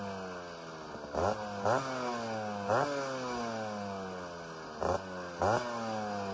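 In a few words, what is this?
scooter engine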